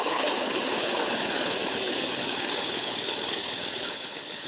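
Small engine of a buggy-style go-kart running under way, slowly getting quieter as the kart pulls away.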